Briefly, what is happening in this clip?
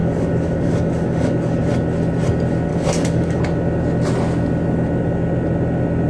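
A manual pole pruner cutting and scraping at palm fronds overhead, heard as irregular clicks and scrapes, over a steady mechanical hum.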